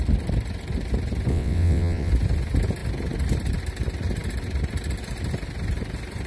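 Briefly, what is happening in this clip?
Farm tractor engine running at low revs, a low rumble that rises and falls unevenly.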